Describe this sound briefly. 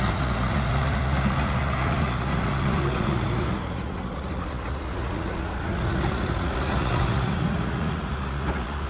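Kubota M6040SU tractor's diesel engine running as it works the soil with its front blade and disc plough. The engine note rises and falls.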